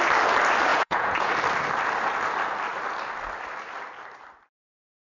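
Audience applauding. About a second in it drops suddenly to a lower level and then fades out over the next few seconds.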